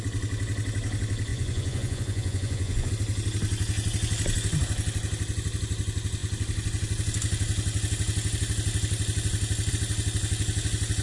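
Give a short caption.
Honda TRX 125 quad's small single-cylinder four-stroke engine idling steadily, just started after an oil and filter change.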